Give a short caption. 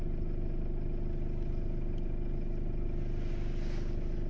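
Car heard from inside the cabin.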